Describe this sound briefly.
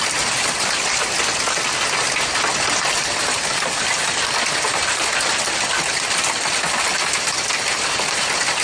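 Heavy downpour with hail: a dense, steady hiss of rain with many sharp ticks of hailstones striking the balcony and rooftops.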